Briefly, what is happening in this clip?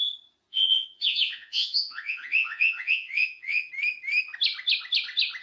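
Kutilang emas, a bulbul, singing.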